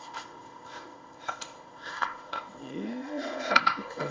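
Light metallic clinks and taps as the Kawasaki KLR 650's valve cover is worked loose by hand. A little under three seconds in, a drawn-out voice-like call rises and then falls in pitch, and another begins near the end.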